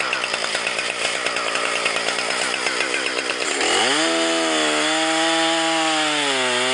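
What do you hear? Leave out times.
Gasoline chainsaw cutting into the base of a maple trunk.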